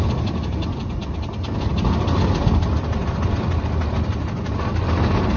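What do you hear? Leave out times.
Steam engine of a narrow-gauge steam pile driver running on steam piped from a locomotive.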